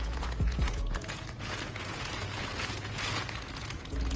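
Packaging around the monitor's accessory cables being handled and unwrapped: continuous crinkling, with a few sharp handling knocks in the first second.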